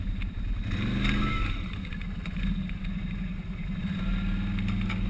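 Can-Am ATV engine running steadily at low revs while crawling over a steel-grate ramp, with a short blip of throttle about a second in and a few light knocks.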